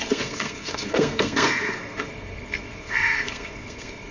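A wooden plank knocking and scraping against rubble and junk as it is used to lever debris aside, with one sharp knock about a second in. A short caw-like call sounds a little after three seconds.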